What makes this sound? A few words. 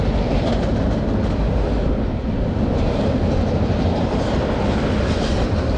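freight train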